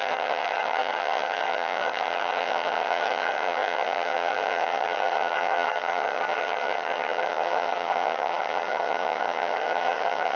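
A train running past on the rails, its wheels clattering rhythmically over the rail joints, slowly fading as it draws away.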